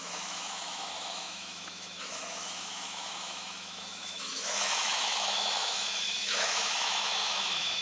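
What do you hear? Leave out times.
Stainless-steel colloid mill running with a steady motor hum while grain is fed into its hopper.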